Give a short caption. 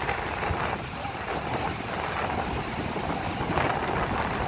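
Strong wind buffeting the microphone in a steady rush.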